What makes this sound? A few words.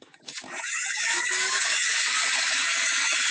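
electric drill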